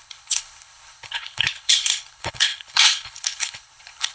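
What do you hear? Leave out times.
Adhesive tape pulled off a roll and torn in a series of short, sharp rips, several times over, with stiff cardstock handled and pressed flat.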